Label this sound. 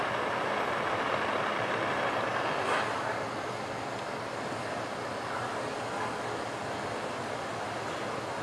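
torch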